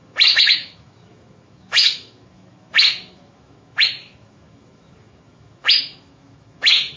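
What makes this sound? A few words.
bird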